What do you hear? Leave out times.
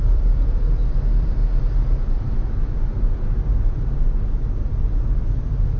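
Steady low rumble of a car being driven.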